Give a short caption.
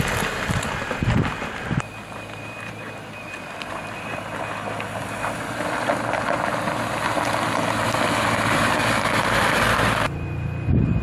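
2019 Jeep Cherokee Trailhawk driving off-road, with wind on the microphone.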